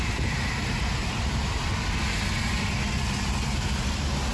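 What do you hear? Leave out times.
Road noise heard inside a moving car on a wet highway: a steady low rumble of engine and tyres with a hiss of tyres on wet tarmac.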